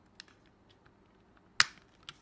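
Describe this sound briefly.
Plastic latches of a PS5 DualSense controller's shell snapping loose as it is pried apart.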